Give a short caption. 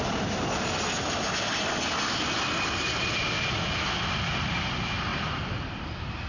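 A KC-135 Stratotanker's four turbofan engines run at power as the jet makes a low pass over the runway with its gear down.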